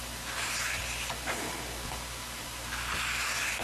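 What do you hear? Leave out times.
Glossy paper pages of a photobook being turned by hand: soft swishes of paper with a few sharp little ticks.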